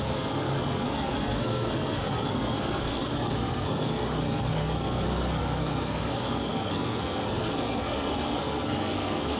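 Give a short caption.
Steady mechanical hum with a continuous rushing noise and a faint steady whine.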